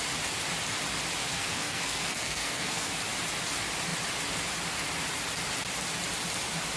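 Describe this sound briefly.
Heavy rain pouring steadily onto asphalt pavement, an even hiss of countless splashing drops.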